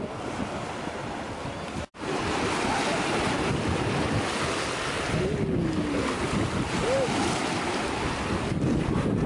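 Small waves washing onto a pebble shore, with wind buffeting the microphone, stronger near the end. The sound drops out for a moment about two seconds in.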